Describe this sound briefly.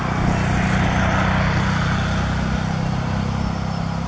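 WDP4 diesel-electric locomotive's two-stroke V16 EMD 710 engine running as it approaches hauling a passenger train.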